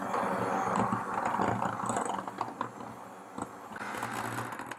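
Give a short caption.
Electric hand mixer running steadily, its two wire beaters churning a thick cream mixture in a glass bowl, with a few sharp clicks of the beaters against the glass.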